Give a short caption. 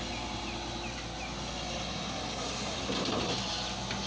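Volvo EW145B wheeled excavator's diesel engine running steadily as the loaded bucket is swung over a tractor trolley and emptied.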